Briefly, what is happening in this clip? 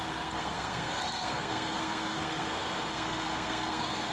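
BEML BD80 crawler bulldozer running as it pushes landfill waste with its blade.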